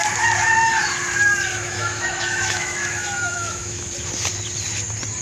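Rooster crowing: one long call lasting about three seconds, starting just after the beginning.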